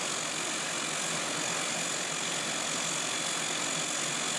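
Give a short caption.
Embraer 120 Brasilia's turboprop engine running steadily at ground idle with its propeller turning: a loud, even whine with high-pitched tones over a broad rush of noise.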